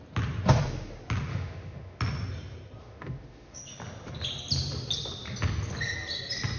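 Basketball bouncing on a gym floor, a thud roughly once a second, with sneakers squeaking in short, high-pitched chirps through the second half.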